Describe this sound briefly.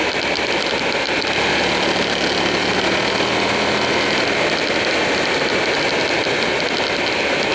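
Buell 1125R's V-twin engine and wind rush on a riding motorcycle.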